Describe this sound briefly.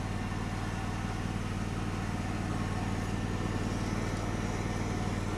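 John Deere riding lawn mower's engine running steadily as the mower drives across the lawn.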